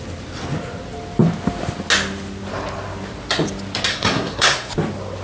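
Footsteps and knocks on old wooden floorboards and stairs: a few sharp, uneven thuds, loudest about one and a half seconds in and again around three and a half to four and a half seconds in.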